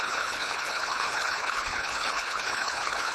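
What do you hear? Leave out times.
A small mountain creek splashing down a short rocky drop. The water runs in a steady, even rush that does not change.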